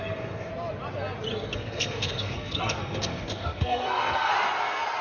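Basketball thumping on the hardwood court, with two sharp bounces standing out, over a steady babble of arena crowd voices. Short high squeaks come in the middle, and the crowd noise swells about three and a half seconds in as the shot goes up.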